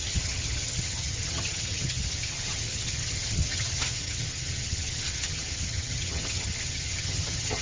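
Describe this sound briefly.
Salmon fillets sizzling in melted butter on an indoor electric grill: a steady hiss with a few faint pops.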